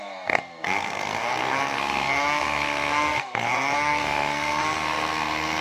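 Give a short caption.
New West 070 two-stroke chainsaw with a 36-inch Stihl bar, running under full load as it rips a coconut log lengthwise.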